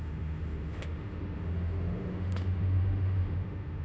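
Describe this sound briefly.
A steady low engine rumble.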